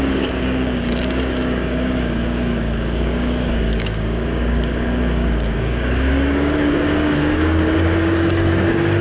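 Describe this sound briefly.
1984 Toyota SR5 4x4 pickup's engine running while it drives off-road.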